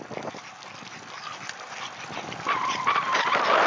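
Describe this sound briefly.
Bicycle riding along a tarmac path.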